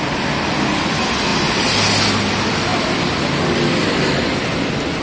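Steady city road traffic, with one vehicle passing close about two seconds in.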